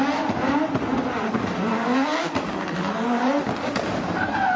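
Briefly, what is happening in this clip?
Audi Sport Quattro S1 rally car's turbocharged five-cylinder engine revving hard, the revs sweeping up and falling back again and again in quick succession as it is thrown through tight turns, with tyres squealing at times.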